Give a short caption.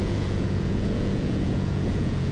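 KTM Super Duke GT motorcycle's V-twin engine running at road speed, heard close from a camera on the bike with road noise, a steady low drone.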